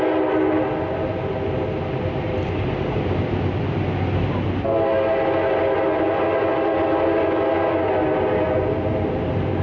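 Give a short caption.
CSX diesel freight locomotive sounding its air horn, a chord of several tones, in two long blasts.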